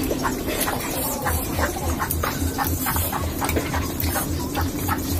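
Close-miked eating sounds: irregular small wet clicks and smacks of a mouth chewing rice and curry.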